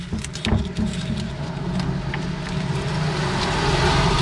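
Nylon strap webbing and a plastic buckle handled around a gas bottle, with a few sharp clicks in the first second. Underneath is a steady low rumble that slowly swells.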